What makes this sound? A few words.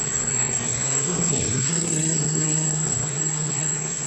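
vehicle engine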